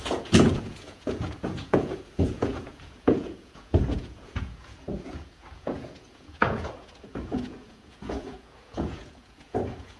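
Footsteps going down a staircase, about two heavy steps a second.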